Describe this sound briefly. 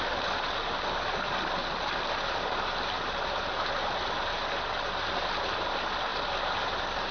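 Thick jet of water gushing steadily from a pipe into a full concrete tank, a constant rushing splash.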